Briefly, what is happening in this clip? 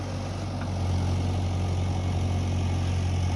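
JCB 3DX Eco backhoe loader's diesel engine running steadily under hydraulic work as the backhoe dumps soil and lowers its bucket.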